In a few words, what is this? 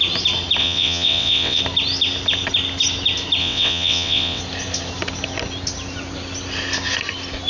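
animal calls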